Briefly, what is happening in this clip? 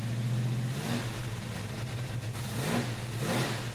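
1967 Chevelle's V8 idling steadily on a freshly installed distributor. The throttle is blipped by hand.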